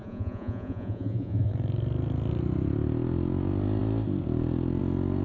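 Sport motorcycle's engine pulling away and accelerating, its note rising steadily and growing louder. About four seconds in it breaks briefly and then runs on steadier, as at a gear change.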